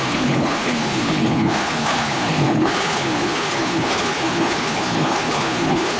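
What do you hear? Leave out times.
Sport motorcycle engine revved over and over in quick throttle blips.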